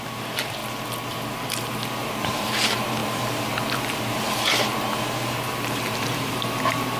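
Soft, scattered squishing and light taps of hands pressing pieces of roasted butternut squash filling onto a yuba-wrapped mushroom on a wooden cutting board, over a steady hum.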